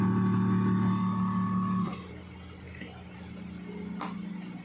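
Reverse-osmosis water machine's pump running with a steady hum, cutting off abruptly about one and a half seconds in. A single sharp click follows near the end.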